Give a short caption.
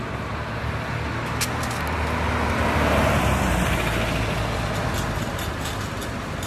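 Classic sports cars driving past one after another at low speed, engines and exhaust swelling as each one nears.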